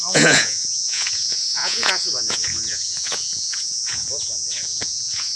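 A chorus of insects keeping up a steady, high-pitched buzz, with faint voices in the background.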